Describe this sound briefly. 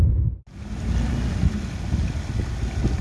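Steady low rumble of road noise inside a moving car.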